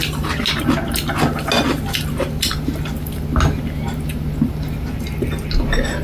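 A person chewing food up close, with light clicks and taps of chopsticks and a spoon against bowls; a few of the clicks are sharper.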